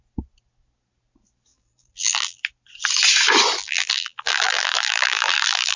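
Clear plastic zip bags crinkling and rustling as they are handled and picked up, in short bursts that grow into a longer, louder crackle in the last two seconds. A faint tap comes just before this.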